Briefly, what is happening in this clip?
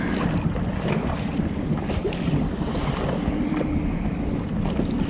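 Wind buffeting the microphone over choppy sea water around a small inflatable boat.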